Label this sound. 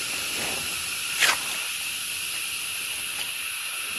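insects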